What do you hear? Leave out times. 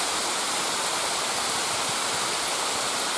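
Steady rain falling.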